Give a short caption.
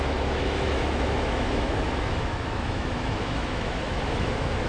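Motolux MTX 125 scooter's engine running while being ridden, heard from the handlebars along with road noise.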